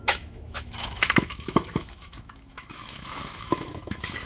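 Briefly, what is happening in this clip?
Wooden wheel chocks on steel chains being handled: a series of chain clinks and wood knocks.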